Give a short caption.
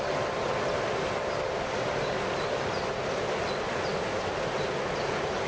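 Water cascading over stepped rock ledges: a quiet, steady rushing hiss, with faint held crystal harp tones fading underneath early on.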